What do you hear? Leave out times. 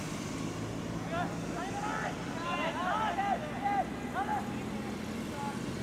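Short shouts and calls from voices across a football pitch during open play, in a few scattered bursts.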